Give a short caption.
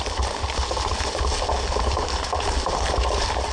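Mountain bike ridden over a forest singletrack: tyres crackling over twigs and roots, with irregular clicks and knocks from the bike rattling over the bumps and a steady low rumble underneath.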